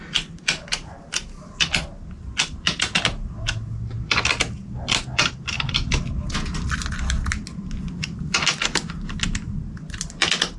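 Scattered sharp metallic clicks, some in quick little runs, as the terminal nuts on the busbars of a LiFePO4 prismatic-cell battery are tightened down with a small hand tool.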